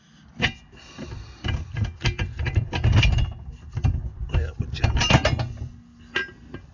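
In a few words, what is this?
handling noise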